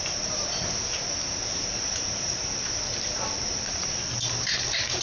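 Insects keep up a steady high-pitched drone. From about two-thirds of the way in, a quick run of sharp clicks and rustles rises over it, louder than the drone.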